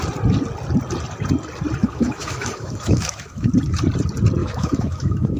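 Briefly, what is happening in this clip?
Sea water lapping and splashing against the hull of a small boat, an uneven churning that never settles.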